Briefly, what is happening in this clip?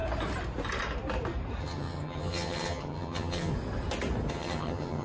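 Footsteps on a grated walkway made of square openings: a run of irregular clicks and knocks over a steady low rumble.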